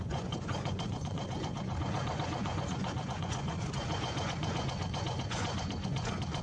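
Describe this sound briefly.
A motor running steadily, an even, continuous engine-like drone with a fine rapid pulse.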